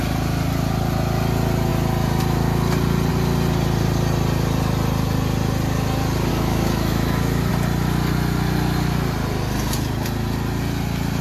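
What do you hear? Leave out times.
Engine of a Craftsman riding lawn tractor running steadily as it is driven over rough forest ground, its note dipping briefly a few times as the load changes.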